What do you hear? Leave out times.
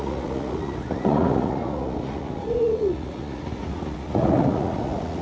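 Bellagio fountain show.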